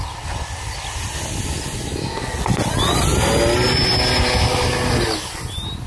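Electric motor and propeller of a Mercury Galahad model aeroplane whining as it flies low past, growing louder and then dropping in pitch as it moves away. A sharp click sounds a little after two and a half seconds in, over low wind rumble.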